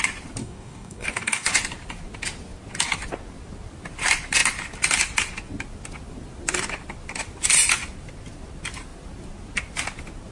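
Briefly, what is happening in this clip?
Die-cast metal model cars handled on a wooden tabletop: scattered small clicks, clinks and knocks as they are picked up, set down and their opening doors worked.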